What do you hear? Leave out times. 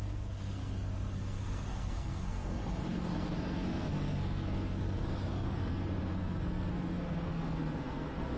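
A car being driven: steady engine and road noise, the engine note shifting up and down in pitch now and then.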